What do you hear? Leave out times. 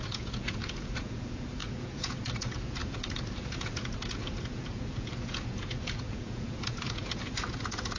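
Computer keyboard being typed on: quick runs of clicking keystrokes with short pauses between them, over a steady low hum.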